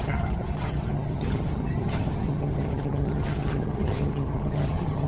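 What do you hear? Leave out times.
Busy park ambience: a steady low city-traffic rumble under indistinct voices of passers-by.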